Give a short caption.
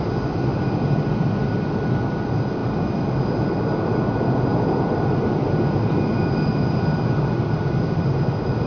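McDonnell Douglas MD-11F freighter's three turbofan engines at takeoff thrust as the jet climbs out.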